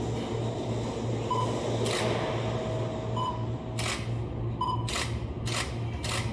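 A JR 205 series electric train standing at the platform, its roof air-conditioning units and equipment giving a steady pulsing hum. Over it come a few short high beeps and, from about one and a half seconds in, several sharp hissing bursts, most of them in the second half.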